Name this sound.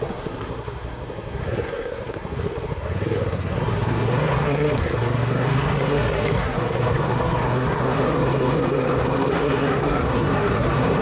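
motorcycle engine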